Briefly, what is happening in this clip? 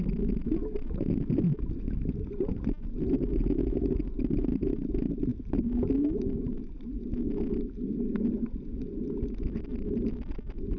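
Muffled underwater rumble and gurgling of moving water, picked up by a camera submerged on a reef, with scattered faint clicks.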